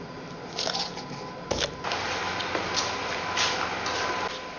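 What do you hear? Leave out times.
Workshop handling noise: an irregular series of sharp knocks and clatters as round clock boards are set down and plastic cups placed on a table, over a steady hum.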